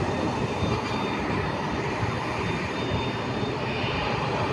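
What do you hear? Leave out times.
Jet airliner's engines at takeoff power as it climbs away after takeoff: a steady broad engine noise with a thin high tone running through it.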